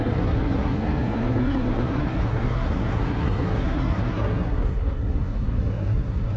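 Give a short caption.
Rotax 125 kart's single-cylinder two-stroke engine heard onboard at racing speed, its pitch rising and falling as the driver accelerates down the straights and lifts off for the corners.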